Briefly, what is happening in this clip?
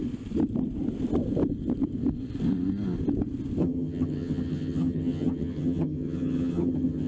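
Trail motorcycle engine running steadily at low revs on a rough dirt track, close to the microphone, with small throttle changes and knocks and rattles from the bike over the ground.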